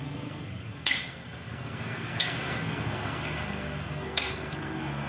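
Three sharp metallic clinks of hand tools striking steel engine parts, each with a short ring, over a steady low hum.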